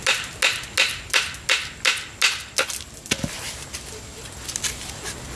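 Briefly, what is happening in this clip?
Chopping.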